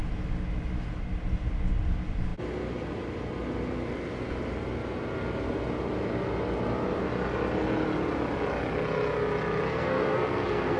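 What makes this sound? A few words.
motorboat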